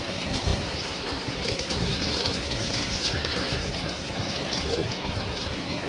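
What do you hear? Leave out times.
Heavy rain falling: a steady hiss with many single drops striking close by.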